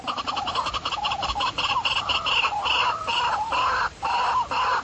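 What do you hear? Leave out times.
Outdoor animal calls.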